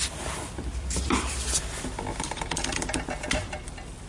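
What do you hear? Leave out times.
Gloved hands handling and fitting the metal and rubber parts of a DeWalt DCH133 rotary hammer's SDS-Plus chuck: irregular small clicks, light metallic clinks and scraping.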